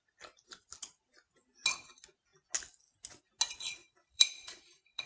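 Metal spoon clinking and scraping against a ceramic plate while scooping food, a string of irregular sharp clinks with a short ringing tone.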